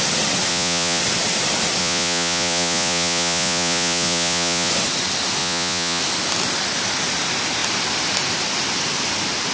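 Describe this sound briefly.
Waterfall pouring into a rocky plunge pool: a steady rush of falling water.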